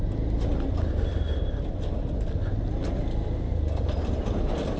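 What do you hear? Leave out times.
Motorcycle running at low speed on a rough dirt road, with steady deep wind rumble on the microphone and scattered small clicks and knocks.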